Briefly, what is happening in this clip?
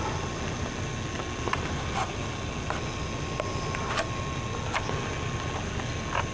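Steady hiss with a faint high steady whine, broken by scattered sharp clicks and ticks.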